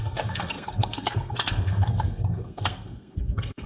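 Typing on a computer keyboard: irregular, fairly faint key clicks.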